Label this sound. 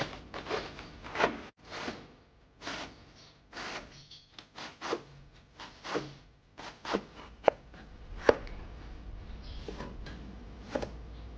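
cleaver chopping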